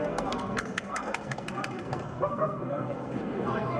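People talking, with a quick, uneven run of about a dozen sharp clicks over the first two seconds.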